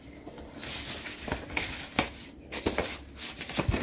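Vinyl LP jackets being handled and shuffled by hand: a soft rustle about a second in, then several light taps and scuffs of cardboard.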